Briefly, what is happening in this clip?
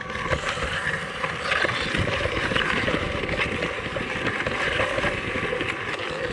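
Small electric motor of a G scale model tram running with a steady whine, heard from on board, with the wheels rattling and clicking along the track.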